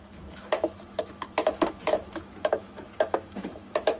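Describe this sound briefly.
Blendtec blender motor starting up and grinding raw pumpkin seeds into meal for pumpkin seed butter.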